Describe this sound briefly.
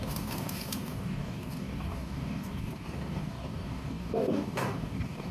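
Kitchen cookware being handled on a stovetop: several separate knocks and clinks.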